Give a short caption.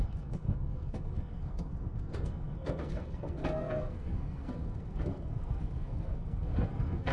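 Wind rumble and rolling road noise picked up by a bike-mounted GoPro Hero 10 on the move, with frequent small clicks and knocks.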